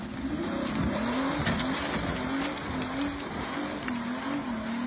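Off-road 4x4's engine revving hard under load as it climbs a steep dirt hill, its pitch rising and falling over a steady noisy rush. The sound cuts in suddenly just after the start.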